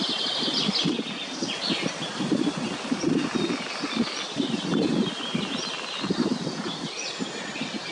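Small birds chirping and singing in a marsh, many short calls, over a steady outdoor background with irregular low rumbles.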